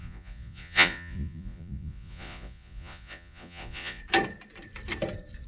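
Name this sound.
fishing poles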